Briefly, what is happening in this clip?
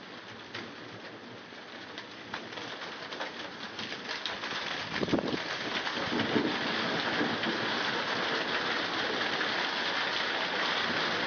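Thunderstorm.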